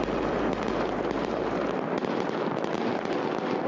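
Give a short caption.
Fireworks and firecrackers going off all over a city at once: a dense, continuous crackle of countless bangs with no pause.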